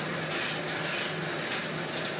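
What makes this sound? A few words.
extruder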